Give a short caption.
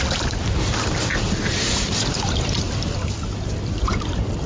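Water trickling and sloshing in a bass boat's livewell as a bass is taken out by hand.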